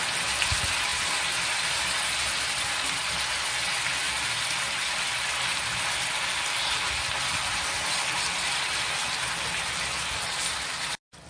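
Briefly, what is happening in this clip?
Marinated chicken pieces sizzling steadily in hot butter and oil in a stainless steel frying pan.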